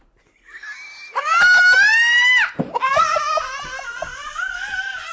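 A child screaming: one long, very loud, high-pitched scream that rises in pitch, then a second wavering shriek. The sound cuts off abruptly near the end.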